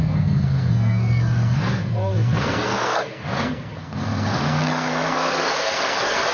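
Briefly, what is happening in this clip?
Monster truck engine revving hard on the track, its pitch climbing and falling again and again as the throttle is worked, with short dips between runs.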